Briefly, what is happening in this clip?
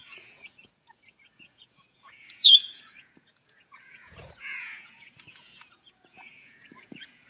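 Mixed flock of budgerigars, cockatiels and grey francolins calling.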